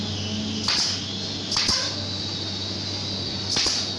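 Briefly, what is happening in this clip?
Pneumatic nail gun firing into plywood joints.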